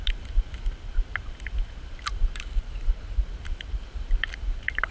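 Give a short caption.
Water sloshing and gurgling against a GoPro's waterproof housing as a dog swims, with a steady low rumble and frequent sharp clicks of water hitting the case.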